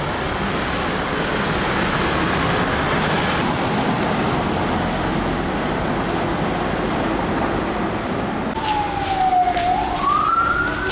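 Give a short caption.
Steady street and wind noise.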